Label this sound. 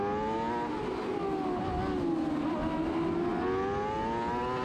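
race car engine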